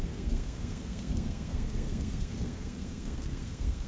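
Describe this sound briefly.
Thunderstorm.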